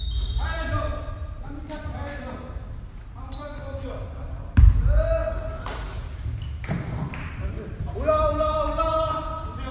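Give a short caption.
Basketball game play in an echoing gym: a ball dribbling and bouncing on the court in irregular knocks, with players' shouts and brief high squeaks now and then.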